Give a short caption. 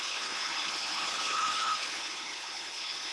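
Four T-Motor MN3110-15 brushless motors on a quadcopter spinning 13-inch carbon fibre props on the bench: a steady whirring hum.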